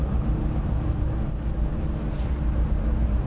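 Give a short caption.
A steady low mechanical rumble with a faint droning hum, which starts abruptly.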